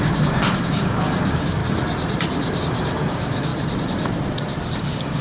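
Colored pencil faintly scratching on frosted shrink plastic in quick shading strokes.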